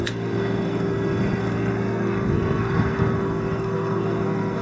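Boat motor running at a steady pace, with one sharp click shortly after the start.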